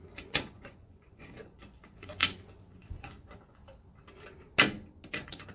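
Scattered light metallic clicks as a hand tool works a parking brake shoe's hold-down spring and cap into place on a C3 Corvette rear brake, the loudest click a little after four and a half seconds in.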